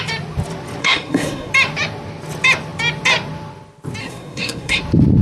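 Small cage birds in an aviary giving short, repeated chirping calls, roughly one every second, some in quick pairs. A brief low rumble of handling noise comes near the end as the phone is moved.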